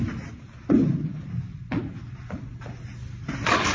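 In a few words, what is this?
baseball bat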